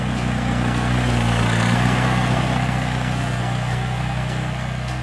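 Tractor engine running steadily with a low, even drone.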